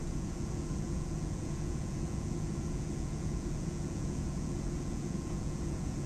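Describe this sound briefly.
Airliner cabin noise as the plane taxis: the engines run with a steady hum and a faint high whine, unchanging throughout.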